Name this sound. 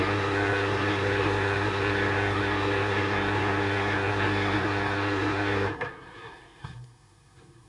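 drain pump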